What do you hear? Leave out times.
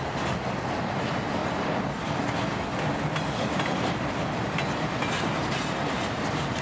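A freight train's cars rolling steadily past on steel wheels, a constant rail noise with scattered sharp clicks. The cars are boxcars and centerbeam flatcars.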